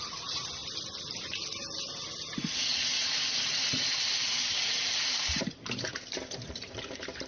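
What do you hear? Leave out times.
Whole sugar apples deep-frying in a wok of hot oil: a steady, dense sizzle of bubbling oil.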